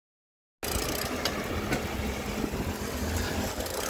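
Dead silence for the first second, a dropout in the recording, then steady street traffic noise cuts in, with the low rumble of a car driving close by.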